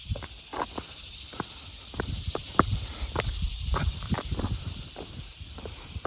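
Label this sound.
footsteps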